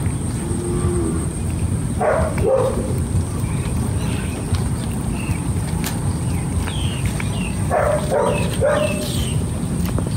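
A cat chewing raw fish: short crunching bites, two close together about two and a half seconds in and three more between seven and a half and nine seconds in.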